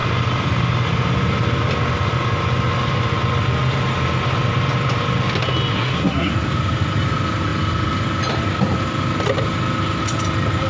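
A steady mechanical hum, like a motor or engine running, unchanged throughout, with a few light clicks in the second half.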